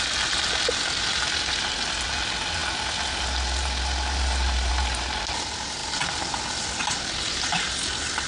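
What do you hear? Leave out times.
Potato fries deep-frying in hot oil in a small steel pan.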